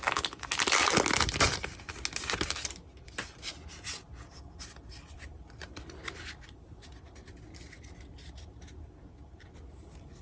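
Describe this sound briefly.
Foil Pokémon booster pack wrapper crinkling and tearing open by hand.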